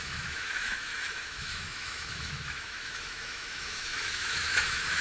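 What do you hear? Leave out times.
River rapids rushing around a whitewater kayak as it is paddled downstream, with irregular low thuds.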